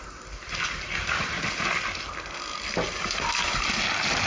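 Mountain bike rolling down a steep dirt trail: tyre noise on the soil with scattered clicks and rattles from the bike, louder in the second half.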